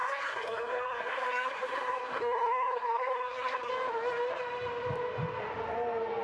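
2012 Formula One cars' V8 engines running at high revs on the circuit: a loud, steady, high-pitched engine note, with more than one engine heard at once and the pitch dipping slightly now and then.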